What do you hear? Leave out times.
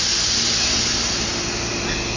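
Hankyu Railway electric commuter train at a station.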